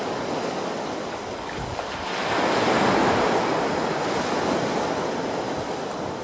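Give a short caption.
Small sea waves breaking and washing up a sandy shore.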